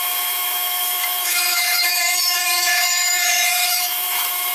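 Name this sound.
table saw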